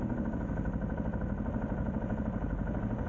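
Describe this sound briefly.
KTM 690 single-cylinder engine idling.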